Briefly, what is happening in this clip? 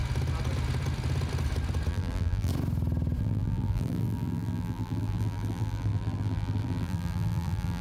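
Tillotson 225 single-cylinder racing engine in a motorcycle frame, running steadily on its first runs after the swap.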